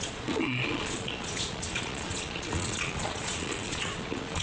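Wet eating sounds of a man eating curd rice by hand: moist chewing and smacking clicks, with a short vocal murmur about a second in.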